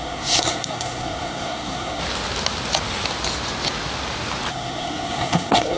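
Handling of a lidded plastic food container on dirt ground: scattered light rustles and clicks, a couple of small ticks midway, and one sharp click near the end as a hand works the lid.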